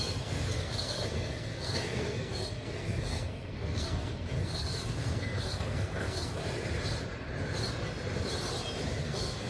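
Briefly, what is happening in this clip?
Double-stack container well cars of a freight train rolling past.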